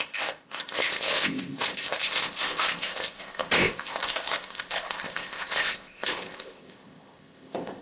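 Hands handling snack packaging and biscuits: crinkling of a wrapper with irregular small clicks and taps as biscuits are picked up and set down on a board, and one sharper knock about three and a half seconds in.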